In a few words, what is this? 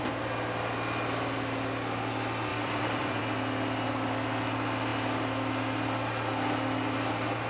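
motor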